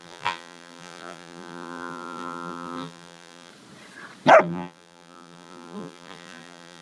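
A dog squaring up to a cat: a short sharp sound near the start, a growl lasting about a second and a half, then one loud bark about two thirds of the way through.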